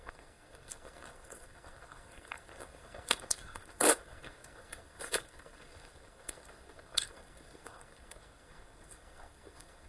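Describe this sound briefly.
Close-up sound of a person eating by hand: chewing and biting into rice and curried chicken and mutton.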